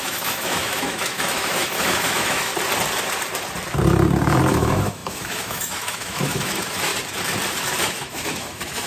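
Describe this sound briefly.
Crumpled paper packing rustling and crackling as it is pulled out of cardboard boxes.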